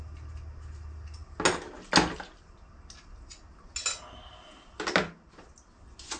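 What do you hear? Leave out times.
Small metal motorcycle gearbox parts clinking against one another and being scrubbed by hand as they are washed in a plastic tub.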